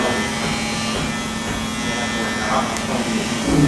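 Electric hair clippers buzzing steadily as they cut the short hair on the side of a man's head.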